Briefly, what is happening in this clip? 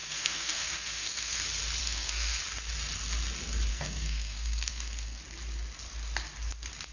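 Butter sizzling on a hot tawa as halved kulcha buns are pressed down and toasted in it.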